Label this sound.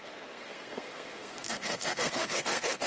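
hand saw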